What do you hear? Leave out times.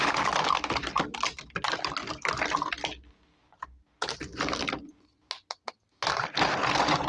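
Small plastic toy kitchen pieces clicking and knocking as they are handled, with several longer stretches of rattling clatter as hands rummage through a heap of them.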